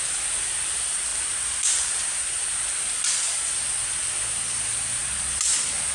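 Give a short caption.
Forest ambience.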